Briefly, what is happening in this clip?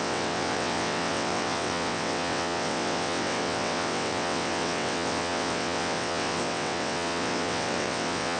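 Glacial meltwater torrent rushing over boulders.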